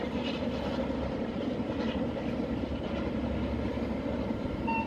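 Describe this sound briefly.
Steam-hauled train running past with a steady rumble.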